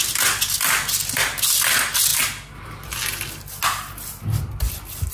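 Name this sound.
pepper mill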